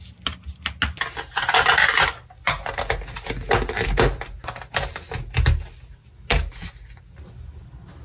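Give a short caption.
Kitchen handling sounds: plastic containers and utensils clicking and knocking.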